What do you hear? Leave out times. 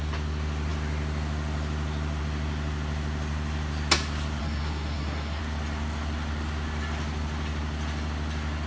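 Bangladesh Railway intercity passenger train pulling slowly out of a station: the coaches roll past over a loud, steady low hum, with irregular clicks and clanks from the wheels and couplings.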